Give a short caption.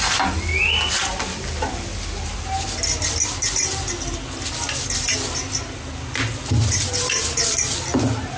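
A metal spatula scraping and tapping on a cast-iron tawa as a chapati is pressed and turned on it, giving a string of irregular clicks and scrapes.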